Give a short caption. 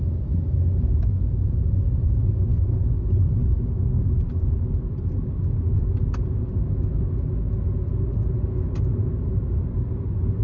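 Steady low road rumble of a car driving on a highway, with tyre and engine noise and a few short low thumps.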